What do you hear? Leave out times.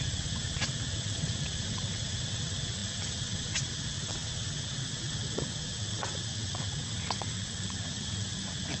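Steady high insect drone with a low rumble underneath, and a few scattered sharp clicks.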